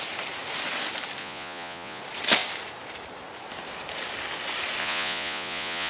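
Leafy corn stalks rustling as they are gathered and handled by hand, with one sharp crack about two seconds in.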